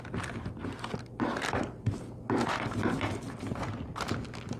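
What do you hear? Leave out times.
A metal spoon scooping a stiff suet, seed and oat mixture and packing it down into a parchment-lined metal baking pan: irregular knocks, taps and scrapes, with the parchment paper crinkling.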